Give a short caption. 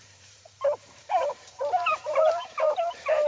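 Beagles baying while running a rabbit track.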